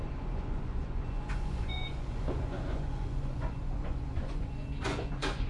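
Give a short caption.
Alexander Dennis Enviro400 double-decker bus heard from inside the cabin, its engine giving a steady low hum. Several knocks and rattles come over it.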